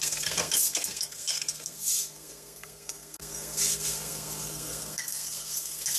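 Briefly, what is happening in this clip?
Egg and red pepper ring frying in a pan, the fat sizzling steadily, with a few sharp clicks.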